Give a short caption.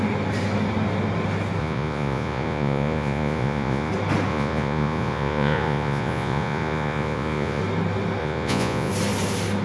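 Steady low hum and rumble of bakery machinery running.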